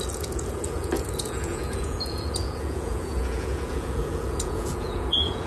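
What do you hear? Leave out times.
Mustard seeds sizzling quietly in hot oil in a stainless steel pot, with a few isolated pops, over a steady low hum.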